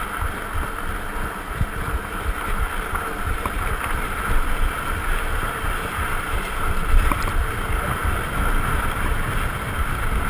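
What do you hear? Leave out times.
Wind buffeting an action camera's microphone on a mountain bike riding fast down a dirt road, with the rumble and small knocks of the bike and tyres over the rough surface.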